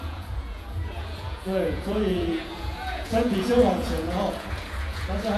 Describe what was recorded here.
School and community residents sports competition